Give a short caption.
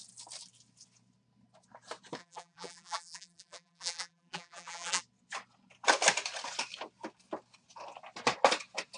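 Plastic shrink-wrap and foil packaging crinkling and tearing in irregular bursts as sealed trading-card boxes are handled and unwrapped, with scattered sharp clicks and taps of the boxes being moved.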